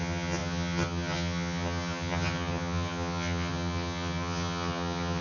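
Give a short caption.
Steel ladle knocking and scraping against a large steel serving tray, with scattered sharp clicks, over a steady hum of street traffic.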